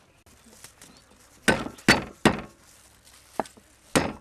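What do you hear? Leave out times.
Meat cleaver striking down on a thick wooden chopping block through garlic cloves.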